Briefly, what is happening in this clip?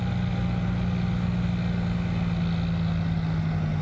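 Tractor diesel engine pulling a trolley heavily loaded with wet soil through mud.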